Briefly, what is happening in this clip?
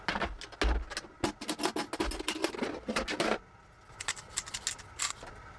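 Hand-twisted pepper grinder cracking peppercorns in two spells of quick crunching clicks.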